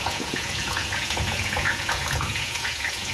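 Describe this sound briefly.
Stuffed potato balls deep-frying in overheated oil: a loud, steady crackling sizzle.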